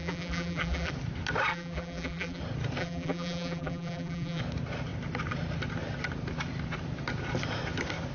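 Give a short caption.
Hands working a wire-bound joint of wooden poles on bare soil: scattered scrapes and clicks.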